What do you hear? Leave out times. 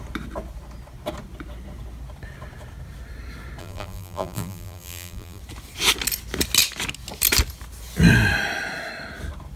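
Hands and pliers working wires inside an air fryer's sheet-metal housing: scattered clicks, taps and rustles.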